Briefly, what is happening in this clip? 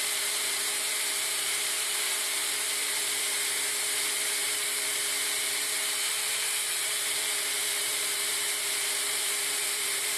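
Belt grinder running steadily while a steel push-dagger blade, clamped in a bevel jig, is ground against the belt: a continuous machine whine under a loud hiss of steel on abrasive.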